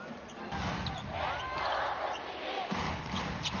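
A basketball dribbled on a hardwood court, giving a series of short bounces over the steady background noise of an indoor arena.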